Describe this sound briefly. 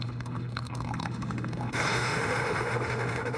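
Single-serve pod coffee maker brewing: a thin stream of coffee pouring into a ceramic mug over a steady low machine hum.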